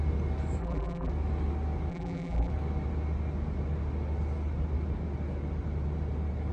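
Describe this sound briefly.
Steady low drone of the Indian Pacific passenger train standing at the platform, an even hum that holds without change in pitch or level.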